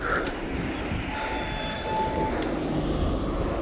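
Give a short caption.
Heavy wind roar on the camera's microphone while a mountain bike descends fast on asphalt.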